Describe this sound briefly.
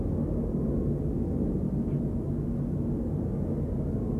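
A steady, low rumbling drone with a few held low tones that shift slowly, from the soundtrack of an experimental video.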